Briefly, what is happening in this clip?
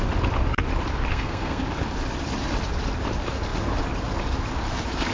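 Electric mountain bike being ridden over a rough trail: continuous rumbling tyre and wind noise with a steady patter of rattles and clicks from the bike.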